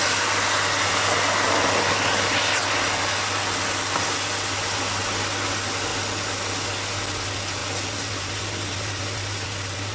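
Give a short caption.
Milk poured into hot caramelized sugar in a frying pan.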